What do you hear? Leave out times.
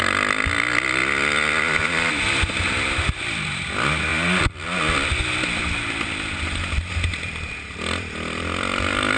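KTM 450 SX quad's single-cylinder four-stroke engine, ridden on a motocross track, its pitch climbing and falling again and again as the rider works the throttle and gears. A few brief sharp drops in the sound break it up along the way.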